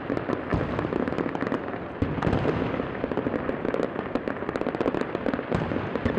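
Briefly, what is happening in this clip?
Aerial firework shells bursting one after another in a dense, continuous barrage of bangs with no pause.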